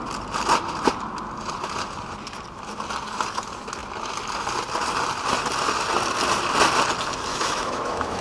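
Brown kraft packing paper being unwound and pulled off a pipe, rustling and crinkling with many small irregular crackles and a few sharper snaps.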